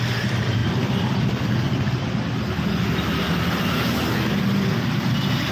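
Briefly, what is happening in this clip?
Motor vehicle passing on the street.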